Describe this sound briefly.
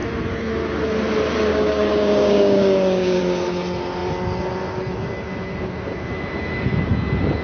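Boeing 747-400F freighter passing low overhead on final approach.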